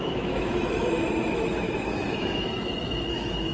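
R160 subway train pulling into a station: the cars rumble along the rails, with a steady high-pitched wheel squeal that shifts higher about two and a half seconds in, as the train slows to stop.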